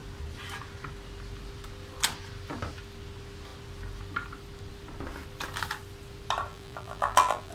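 Scattered light clicks, taps and knocks from a Metabo KS 55 FS circular saw and its power cord being handled on a wooden workbench, with a cluster of them in the last few seconds. A faint steady hum sits underneath.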